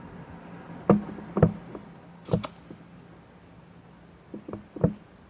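Light knocks and clicks of a mascara tube and wand being handled and put down, a few scattered taps with a brighter click about two seconds in, over a faint steady low hum.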